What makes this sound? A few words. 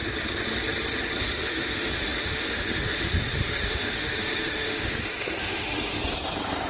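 truck engine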